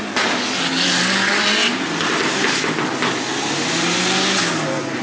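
Off-road race buggy's engine revving hard under load, its pitch rising and falling again and again as the driver works the throttle.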